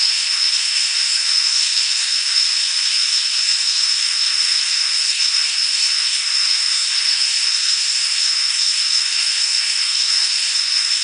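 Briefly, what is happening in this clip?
Night insects chirring steadily at a high pitch.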